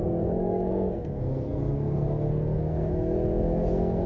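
BMW 330i's turbocharged 2.0-litre four-cylinder engine pulling under acceleration, heard from inside the cabin. The revs climb, drop sharply with an upshift about a second in, then climb steadily again.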